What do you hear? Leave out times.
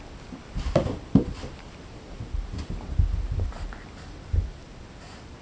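Ten-week-old Jack Russell puppy playing with toys on carpet: irregular scuffles, soft thumps and clicks.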